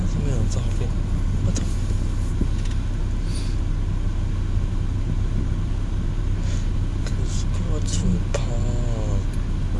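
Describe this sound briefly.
Steady low rumble of a car's running engine heard from inside the cabin, with faint voices now and then.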